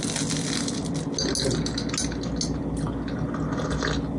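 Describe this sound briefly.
Crunching and chewing of a crispy fried Korean hot dog, in three clusters of bites.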